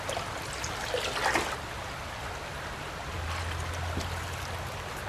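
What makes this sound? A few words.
ambient noise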